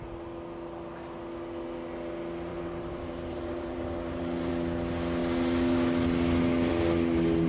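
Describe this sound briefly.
ScotRail Class 170 Turbostar diesel multiple unit approaching and passing, its underfloor diesel engines droning louder and louder.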